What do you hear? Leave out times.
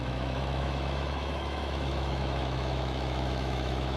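Diesel tractor engine running hard, straining to pull a trolley heavily loaded with sugarcane, steady and low throughout.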